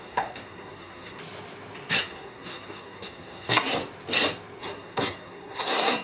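Steel pipe clamps being handled and set across a panel of wood strips for clamping: a series of short metal scrapes and knocks against wood, with a longer scrape about five and a half seconds in and a sharp knock at the end.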